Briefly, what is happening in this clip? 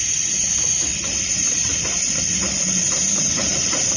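HighTex 733 super-heavy-duty walking-foot industrial sewing machine stitching through multi-ply polyester lifting-sling webbing with very thick thread: a fast, even mechanical clatter of needle and walking-foot strokes over a steady hiss.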